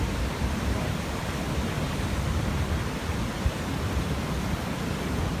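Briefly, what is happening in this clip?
Steady rushing of Brooks Falls, a low, wide waterfall on the Brooks River, pouring over its ledge.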